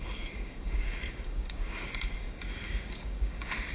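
A person walking along a muddy woodland path: footsteps and rustling repeating at a little under two a second, with a few faint clicks.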